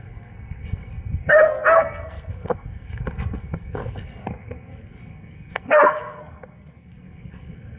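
A dog barking: two quick barks about one and a half seconds in, then a single bark about six seconds in, with scattered faint clicks and a faint steady high tone between them.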